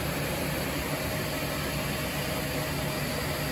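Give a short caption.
Steady mechanical drone of boiler-plant machinery with a constant low hum.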